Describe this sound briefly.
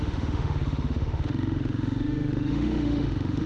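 Husqvarna FE 501's single-cylinder four-stroke enduro engine being ridden, its note rising and falling with the throttle and dropping briefly many times as the rider comes on and off the gas.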